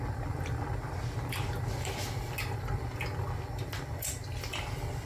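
A few faint, scattered clicks of a spoon against a cast-iron Dutch oven as chili is scooped out to taste, over a steady low hum.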